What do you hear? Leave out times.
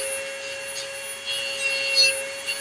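Corded high-speed rotary tool with a cutting wheel grinding through a rusted toilet-tank nut: a steady high motor whine, with scraping bursts each time the wheel bites the metal.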